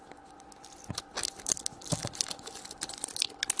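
Printed plastic wrapper being torn and peeled off a plastic surprise egg, a dense run of crinkling and crackling that starts about one and a half seconds in.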